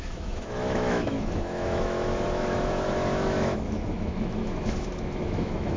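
Tuned Ford Mustang GT 5.0 V8 under hard acceleration, heard from inside the cabin: the engine note rises for about a second, then holds high and loud. About three and a half seconds in it cuts off suddenly to a quieter, steady engine drone.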